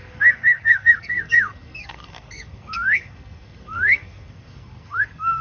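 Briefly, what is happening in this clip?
Rose-ringed parakeets calling: runs of short, quick, rising whistled chirps, several at a time.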